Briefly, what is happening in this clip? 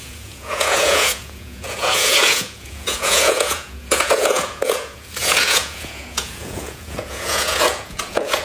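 Hand brushing and scraping against thick frost inside a freezer.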